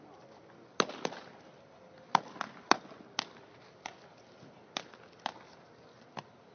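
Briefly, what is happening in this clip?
Baseballs smacking into catchers' mitts: about a dozen sharp pops at uneven intervals from several pitchers throwing side by side.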